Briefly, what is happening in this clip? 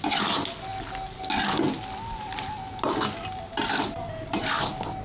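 A spatula stirring a pan of frying anchovy and red-chili sambal.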